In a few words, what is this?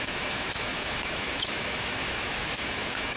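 trading cards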